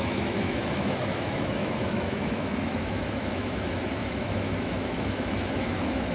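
Cooker-hood extractor fan running with a steady whir over the stove, where onions are frying in a pot.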